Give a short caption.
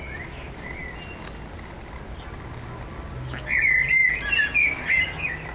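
A songbird singing.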